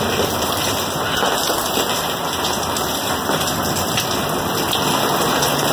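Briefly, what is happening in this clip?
Steady rain falling on hard surfaces: an even hiss of many small drop patters that keeps on without a break.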